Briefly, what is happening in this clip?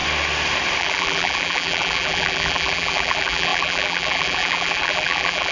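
Radio-controlled helicopter's motor, gears and rotors running at flight speed, heard up close from a camera mounted on the helicopter: a steady, unbroken whine and rush.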